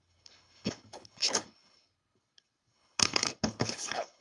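Handling noise from a hand close to the phone's microphone: a few soft clicks, then a burst of loud clattering and rustling about three seconds in.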